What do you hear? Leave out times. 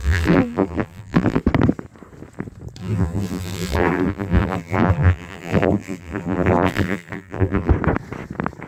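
Handling noise from a phone whose camera is covered by a hand: irregular rubbing, knocks and bumps.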